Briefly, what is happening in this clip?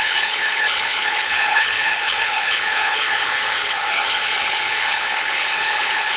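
Small high-speed rotary tool (Dremel type) with an abrasive disc grinding cast lettering off a powder-coated motorcycle wheel hub.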